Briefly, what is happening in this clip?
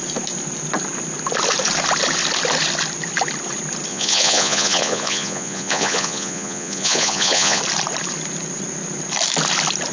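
Water lapping against a fishing kayak's hull, broken by several louder rustling stretches.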